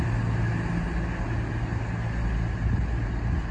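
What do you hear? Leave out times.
Underfloor diesel engines of a CrossCountry Voyager multiple unit running as the train moves along the platform: a steady low drone that slowly fades.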